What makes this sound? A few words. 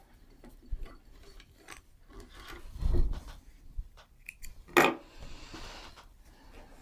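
sewing machine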